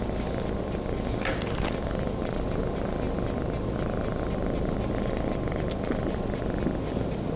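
Calico cat purring steadily while being stroked on the head. A short click a little over a second in.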